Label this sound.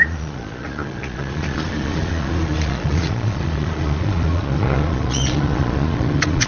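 whistle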